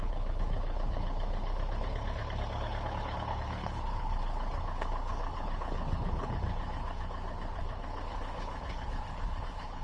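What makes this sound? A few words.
car engine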